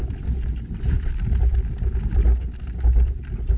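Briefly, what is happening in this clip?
Heavy wind buffeting on the microphone, with the clatter and rattle of a mountain bike being ridden over rough trail: many short knocks over a steady low rumble.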